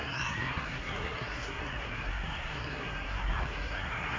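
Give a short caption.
Steady low outdoor rumble of town ambience, with a few short, rising bird chirps scattered through it.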